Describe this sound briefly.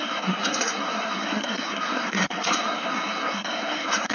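Computer keyboard being typed on: a few separate, unevenly spaced key clicks.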